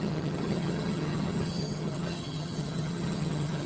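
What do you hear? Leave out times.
Freight train of covered hopper cars passing close at speed: steady rumble and rattle of steel wheels on the rails.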